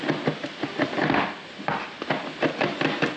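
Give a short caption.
Cardboard product boxes being handled and opened on a stone countertop.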